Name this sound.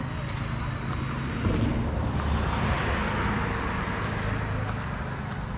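bird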